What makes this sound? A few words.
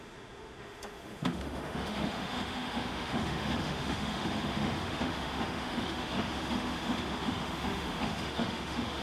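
metal lathe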